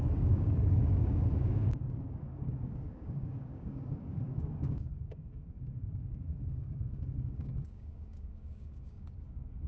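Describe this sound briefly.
Car on the road: a steady low rumble of engine and tyres.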